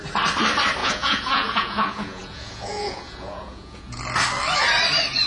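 Laughter in a run of quick rhythmic bursts, then a second bout of laughing near the end.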